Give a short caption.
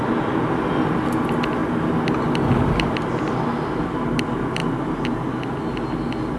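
Steady engine and tyre noise of a car driving on a paved road, heard from inside the cabin, with a constant low drone.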